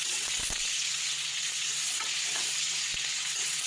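Sliced bitter gourd, onion and green chillies sizzling in coconut oil in a steel kadai as a metal spatula stirs them, scraping and knocking against the pan several times; the loudest knock comes under a second in.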